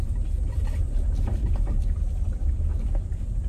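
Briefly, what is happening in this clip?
Car driving slowly, heard inside the cabin: a steady low rumble of engine and tyres, with a few light clicks and knocks.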